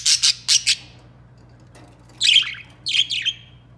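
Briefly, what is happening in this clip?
Budgerigars chirping and warbling.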